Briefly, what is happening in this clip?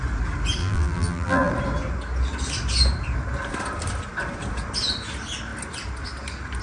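Abyssinian lovebirds (black-winged lovebirds) giving short, high-pitched chirps and squeaks scattered throughout.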